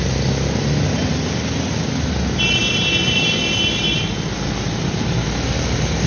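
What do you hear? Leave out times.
Steady engine and road noise from a vehicle driving along a city street in traffic.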